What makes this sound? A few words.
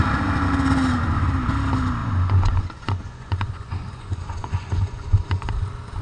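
snowmobile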